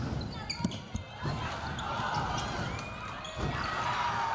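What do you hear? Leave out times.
Basketball game sounds on a hardwood gym court: a ball being dribbled and sneakers squeaking as players move, with voices calling out throughout.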